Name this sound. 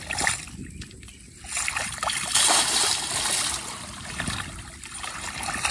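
water splashing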